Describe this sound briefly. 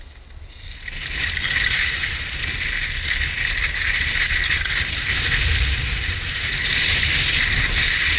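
Skis hissing and scraping over groomed, packed snow on a downhill run.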